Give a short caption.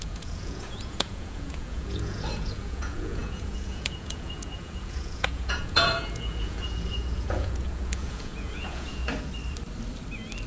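Onion being chopped with a knife on a wooden block in irregular knocks.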